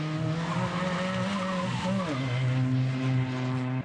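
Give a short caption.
Toyota Starlet rally car's engine at high revs as it drives through a bend.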